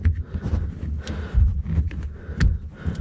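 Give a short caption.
Plastic wiring-harness connectors being handled and swapped between the bucket-control actuators of a Bobcat 864 skid steer. Scattered light clicks and knocks sound over low handling rumble.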